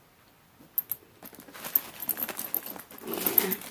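A handbag being handled and opened: a few light clicks about a second in, then rustling and crinkling that builds from about two seconds in.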